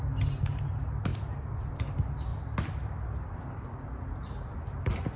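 A volleyball struck hard once, a single sharp smack about four and a half seconds in, after a few faint taps, over a low steady rumble.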